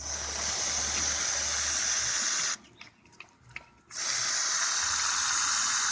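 Aerosol can of Hershey's chocolate whipped cream spraying with a steady hiss, in two long bursts with a pause of about a second and a half between them.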